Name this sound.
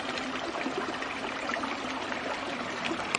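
creek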